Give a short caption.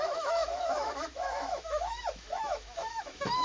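Three-week-old White Swiss Shepherd puppy whining and yelping in a run of short, high cries, each rising and falling in pitch.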